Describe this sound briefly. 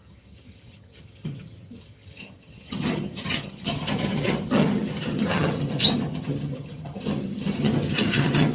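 Hand work on a metal mesh tractor grille: irregular clicking, scraping and rattling of metal being cut, bent and fitted.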